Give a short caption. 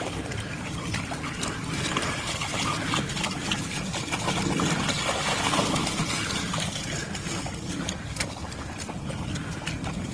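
Malamutes wading through shallow, muddy pond water, with continuous sloshing and splashing from their legs.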